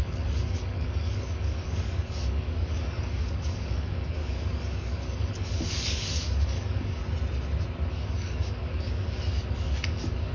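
Steady low rumble of background noise, with faint scratching of a black Sharpie marker drawing lines on crumpled paper. The paper rustles briefly about six seconds in.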